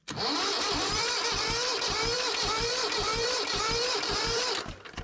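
Diesel tractor engine being turned over by its electric starter for about four and a half seconds, a rhythmic chugging under a whine that rises and falls with each beat, then stopping abruptly without the engine firing. The fuel tank has filled with water after years of standing.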